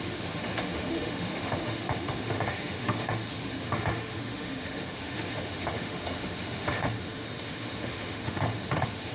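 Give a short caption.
Chicken in soy sauce sizzling in a nonstick frying pan while a slotted turner stirs it, with scattered clicks and scrapes of the utensil against the pan.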